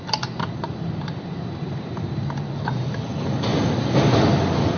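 Light metallic clicks and taps of gearbox gears and parts being handled while a reverse gear is fitted onto the shafts of a manual transaxle. About three and a half seconds in, a louder rumbling noise builds up and covers them.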